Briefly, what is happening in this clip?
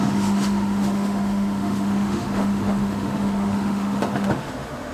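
Small portable twin-tub washing machine's wash motor humming steadily as it churns the laundry and water.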